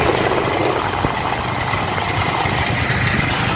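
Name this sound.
vehicle engine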